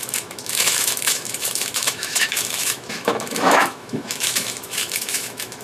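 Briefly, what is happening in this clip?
Paper and cardboard packaging crinkling and rustling in bursts as items are handled and pulled out of a box.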